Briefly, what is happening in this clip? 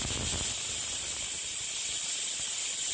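Stovetop pressure cooker venting steam with a loud, steady hiss as its weight is lifted by hand to release the pressure after cooking.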